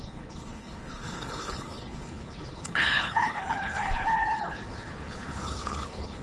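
A rooster crows once, starting about two and a half seconds in, in a single call lasting nearly two seconds. A brief knock comes partway through the crow, over a steady low rumble.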